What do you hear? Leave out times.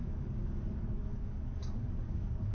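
Diesel route bus under way, heard from the front of the cabin: a steady low engine rumble with road noise, and scattered faint ticks or rattles throughout.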